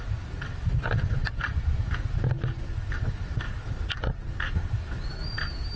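Outdoor ambience with a low rumble of wind on the microphone, a short chirp repeating roughly twice a second, and a few sharp clicks. A thin high whistle sounds near the end.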